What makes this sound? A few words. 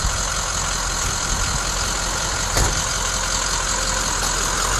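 truck engine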